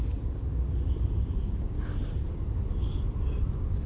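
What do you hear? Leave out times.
Outdoor background.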